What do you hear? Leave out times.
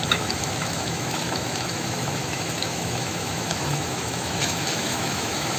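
Sliced onions frying in hot oil in a kadai: a steady sizzle with a few light crackles.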